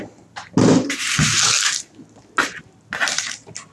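Sealed trading-card packs handled and set down in stacks: crinkling foil wrappers with a few short knocks, the longest crinkle about a second in.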